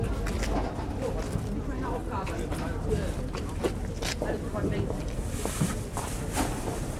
berlin: winterfeldtplatz - the city, the country & me: weekly market
flower market stall
the city, the country & me: february 15, 2014
Berlin, Germany